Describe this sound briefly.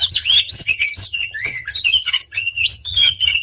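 Oriental magpie-robin singing loudly and continuously, a rapid stream of varied chirps, whistles and warbled phrases with hardly a pause.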